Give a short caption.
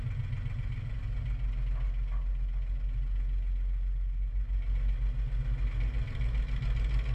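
1966 Zetor 3045 tractor's three-cylinder diesel engine running steadily at low revs.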